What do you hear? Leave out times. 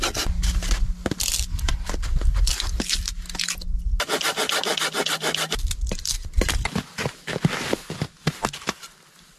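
Hand saw cutting firewood into kindling, in rapid repeated back-and-forth strokes.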